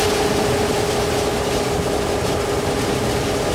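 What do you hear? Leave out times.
A GM-EMD two-stroke diesel locomotive engine running at a steady pitch under way.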